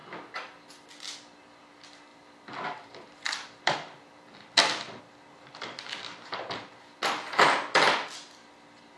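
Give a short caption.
Metal nuts and bolts clinking and clattering as they are fitted through the bolt holes of a composite mold.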